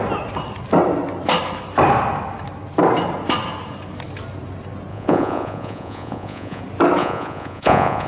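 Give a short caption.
Hammer blows, as in nailing to a wooden cross.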